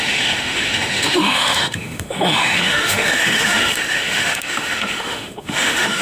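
Spinning reel being cranked steadily, its gears whirring as line is wound in against a freshly hooked fish. The sound breaks off briefly twice.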